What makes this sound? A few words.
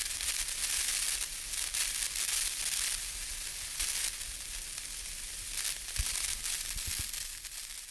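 crackle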